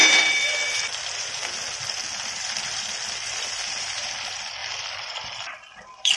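Black val curry in green masala sizzling and bubbling in a kadhai, the sound slowly dying down and breaking off for about half a second near the end. A metal spatula clinks against the pan a moment in, ringing briefly.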